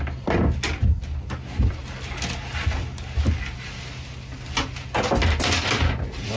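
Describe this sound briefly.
Diagonal cutters snipping a fiber optic cable's strength members, a run of sharp clicks and snaps.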